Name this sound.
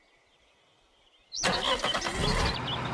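bird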